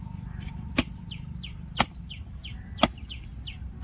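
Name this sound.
hoe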